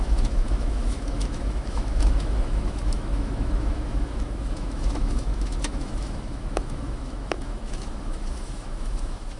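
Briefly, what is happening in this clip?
Car interior road noise heard through a dashcam.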